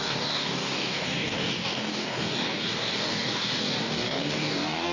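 Several supermoto racing motorcycles running hard past the fence, their engines blending into one continuous engine noise. Near the end one engine's note rises as that bike accelerates.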